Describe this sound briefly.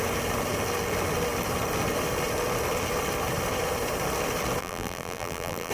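Steady rumble and hiss of a Moulton bicycle ride on a paved path: wind on the microphone mixed with tyre and drivetrain noise, with a steady hum underneath.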